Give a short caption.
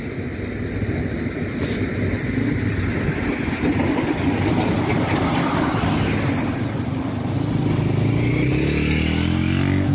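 Road traffic passing: several vehicles go by one after another, their engine and tyre noise swelling and fading.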